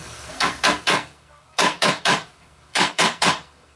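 Handheld chiropractic adjusting instrument firing sharp clicks in bursts of three, about four clicks a second, with three bursts a little over a second apart.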